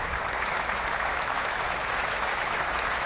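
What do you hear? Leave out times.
Large arena audience applauding steadily.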